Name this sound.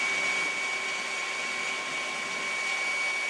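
machinery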